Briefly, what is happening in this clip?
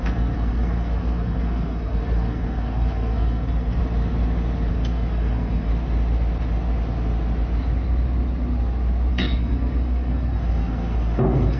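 A heavy diesel engine idling steadily, with a scattering of sharp metallic clanks and knocks.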